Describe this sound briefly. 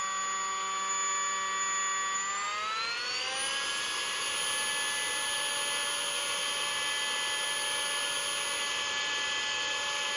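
Powerfun 50mm 4300kv electric ducted fan in a Skyangel Screamer foam jet, run up gently on a 4S LiPo: a steady high whine.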